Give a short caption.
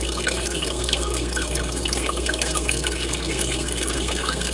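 Aquarium air bubbler sending a stream of bubbles up to the surface: a steady, crackling bubbling and trickling of water over a low steady hum.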